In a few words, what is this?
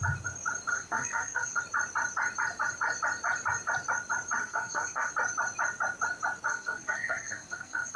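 animal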